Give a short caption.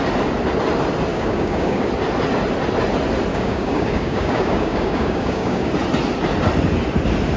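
New York City subway train running on the 8th Avenue Line.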